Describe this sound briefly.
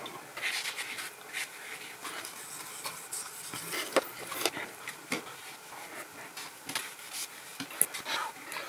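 Paintbrushes stroking wet paint across paper: faint, scratchy brushing, with a few short sharp taps.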